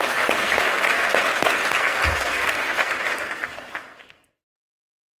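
Audience applauding, a dense patter of many hands clapping that fades and cuts off to silence about four seconds in.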